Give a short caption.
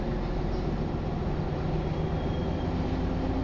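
Jelcz 120M city bus's WSK Mielec SWT 11/300/1 six-cylinder diesel engine heard from inside the passenger cabin while driving.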